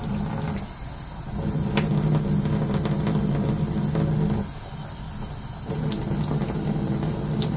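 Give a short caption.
Kitchen faucet running a thin stream of warm water over the nozzle plate of an HP inkjet cartridge and into the sink, rinsing dried ink from clogged nozzles.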